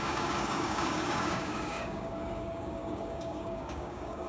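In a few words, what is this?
bandsaw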